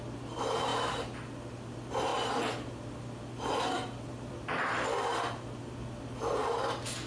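A plastic scraper dragged through wet acrylic pouring paint on a stretched canvas, scraping the paint off in about five strokes, roughly one every second and a half.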